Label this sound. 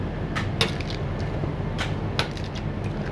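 kitchen prep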